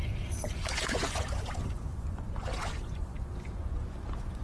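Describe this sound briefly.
Water splashing and swirling as a hooked crappie thrashes near the surface, in several bursts.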